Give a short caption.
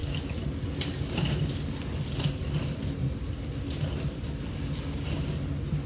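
Artificial pine branches and greenery picks rustling and crackling as they are bent and pushed into a grapevine wreath, with irregular small scratches and snaps of twigs and needles.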